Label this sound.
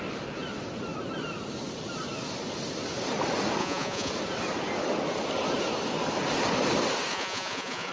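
ocean surf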